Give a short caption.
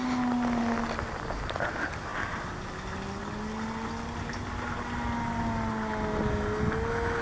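The propeller hum of a distant electric RC Cap 232 aerobatic plane, driven by a 1150 kV brushless motor with a 9x4 prop.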